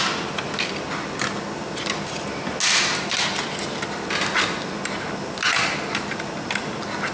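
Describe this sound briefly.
Irregular small clicks and taps from hands handling parts in the open underside of an HP Pavilion dv6000 laptop, with a few sharper snaps among them.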